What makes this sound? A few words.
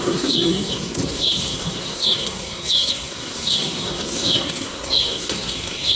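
soil, bird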